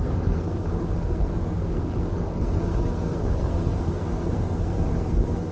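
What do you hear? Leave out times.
Twin outboard motors running a boat at speed: a steady engine drone over a low rumble.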